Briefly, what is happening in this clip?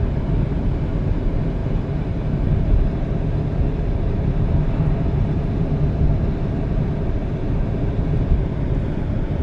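Steady low rumble of a car's engine and tyres, heard from inside the cabin while driving.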